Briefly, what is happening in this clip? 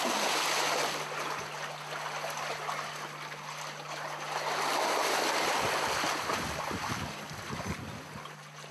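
Sea water splashing and sloshing around swimmers, coming in swells.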